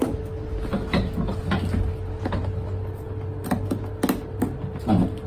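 Irregular clicks and ticks of a hand tool picking and prying at the edge of a cowboy boot's glued-on sole, which is holding fast. A steady hum runs underneath.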